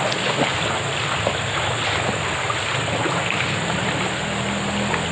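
Forest ambience: a steady high-pitched insect drone over a low rumble, with scattered small ticks and crackles throughout.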